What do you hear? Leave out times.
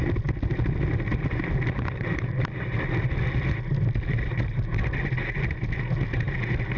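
Loud, steady rumble of rushing wind and ski-on-snow vibration picked up by a GoPro fixed to the tip of a ski on a fast downhill run.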